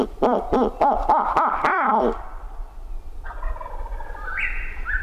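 A wild turkey gobbler gobbles once: a rapid rattling run of notes lasting about two seconds. After a short gap a songbird begins singing, short rising notes repeated about twice a second.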